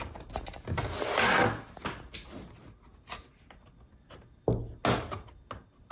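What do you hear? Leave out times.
Snap-fit clips of a Lenovo ThinkPad T16 Gen 2's plastic bottom cover clicking loose one after another as a plastic pry tool is worked along the seam, with the tool scraping and rubbing in between. The clicks are sharp and come at uneven intervals.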